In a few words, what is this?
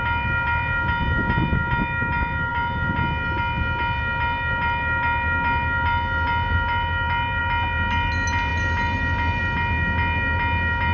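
crossing bell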